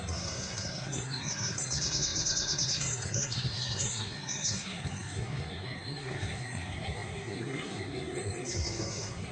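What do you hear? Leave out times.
Small birds chirping and trilling, with rapid high twitters coming and going throughout, over a steady low background hum.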